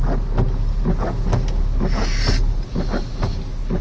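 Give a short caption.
Heavy rain heard from inside a car's cabin.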